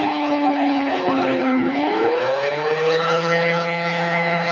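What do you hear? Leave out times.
Federal Signal SD-10 outdoor warning siren sounding the attack signal.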